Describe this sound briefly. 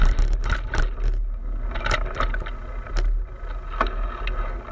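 Wind buffeting an action camera's microphone as it is ridden fast along a bumpy dirt trail, with a steady low rumble and constant irregular rattling and knocking from the mount and the ride over the ground.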